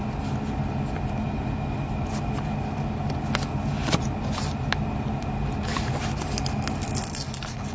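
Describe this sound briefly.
A sealed packet of photographs being opened by hand.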